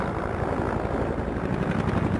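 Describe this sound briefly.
Bell AH-1Z Viper attack helicopters flying, with their rotor and turbine noise under bursts of their weapons fire.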